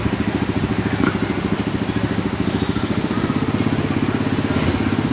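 Diesel engine idling, a steady, even chugging beat.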